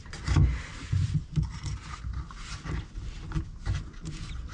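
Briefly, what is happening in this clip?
Handling noise of wooden model-kit parts and a clear plastic disc being fitted together: scattered clicks and knocks with rubbing between them.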